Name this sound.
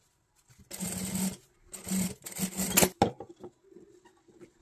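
sewing machine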